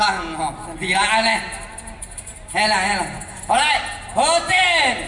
Ketagalan Boulevard, Taipei City - anti-nuclear protesters
anti-nuclear protesters, spech, Sony PCM D50 + Soundman OKM II
中正區 (Zhongzheng), 台北市 (Taipei City), 中華民國, 19 May